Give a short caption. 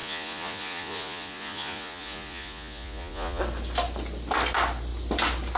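Broccoli and carrots tipped from a plastic cutting board into a foil-lined metal baking pan: a run of clattering knocks and rustles.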